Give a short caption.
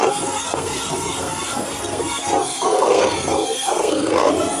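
Electric hand mixer running, its beaters whipping chilled cream in a stainless steel bowl. The cream has already swelled in volume. The churning noise is steady but uneven, swelling and dipping in loudness.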